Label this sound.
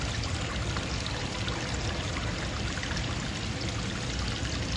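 running water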